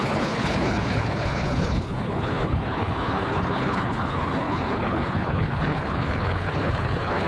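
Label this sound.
truck engine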